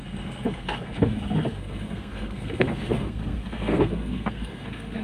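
Vehicle engine running, heard from inside the cab, with scattered knocks and rattles as it bumps through deep muddy ruts.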